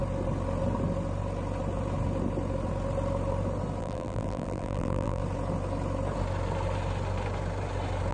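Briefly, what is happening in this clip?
Diesel engines of a farm tractor and a JCB backhoe loader running steadily side by side, a continuous low drone.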